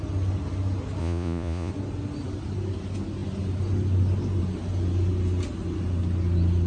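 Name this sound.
engine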